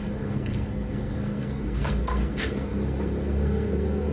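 A few short knocks and clatters from a string trimmer's metal shaft and plastic parts being set back against the wall among other trimmers: one right at the start and three close together about two seconds in, over a steady low background hum.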